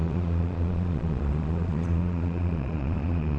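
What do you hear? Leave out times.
Steady rumble of wind and road noise from riding along city streets, heaviest in the low end, with traffic around.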